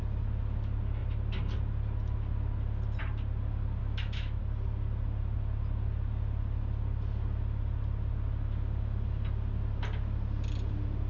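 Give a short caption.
Steel tie-down chain clinking and clanking as it is handled and hooked over the bulldozer blade.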